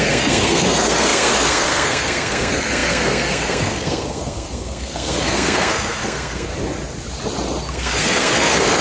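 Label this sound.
ocean waves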